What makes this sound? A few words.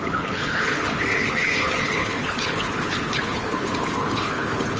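ambient noise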